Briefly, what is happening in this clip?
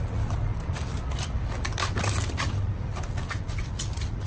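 Plastic cling film being pulled out and stretched over a glass bowl: irregular crinkling and crackling with a few sharper snaps.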